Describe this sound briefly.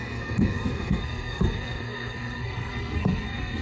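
Cotton rag being rubbed by hand over a plastic car headlight lens.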